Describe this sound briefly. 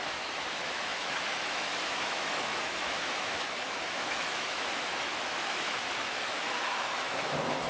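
Heavy thunderstorm rain pouring steadily, an even hiss.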